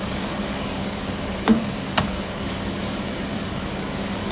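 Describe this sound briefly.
CNC camless spring forming machine running under a steady hum.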